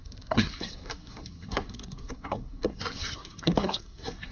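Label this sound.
water lapping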